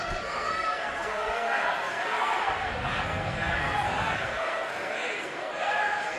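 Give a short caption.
Arena ambience of indistinct shouting from the crowd and cornermen during a cage-side clinch.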